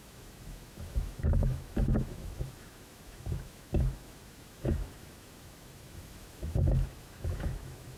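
Oars working an inflatable boat: irregular low knocks and thumps, roughly one every second or so, from the oars in their locks and their blades dipping into the water.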